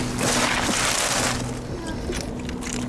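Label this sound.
seaweed rustling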